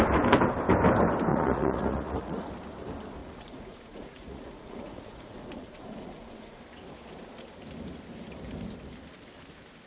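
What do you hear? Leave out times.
Steady rain hiss.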